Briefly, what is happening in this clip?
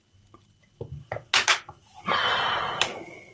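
Laptop parts and tools being handled on a workbench during hinge repair work.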